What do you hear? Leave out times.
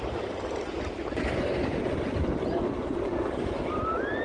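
Military transport aircraft flying over in formation.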